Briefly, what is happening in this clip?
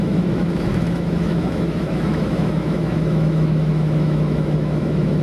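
Cabin noise inside a Boeing 737-800 taxiing, its CFM56-7 engines running at low taxi power.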